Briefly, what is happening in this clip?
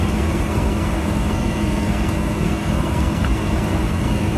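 Class 37 diesel locomotive's engine idling with a steady hum.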